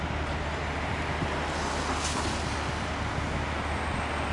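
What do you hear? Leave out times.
Fire engine's diesel engine idling steadily in the station bay.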